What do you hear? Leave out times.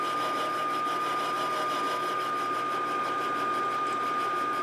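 Vertical milling machine cutting into the aluminium crankcase of a 1947 Harley-Davidson EL Knucklehead: a steady machining noise with a constant high-pitched whine.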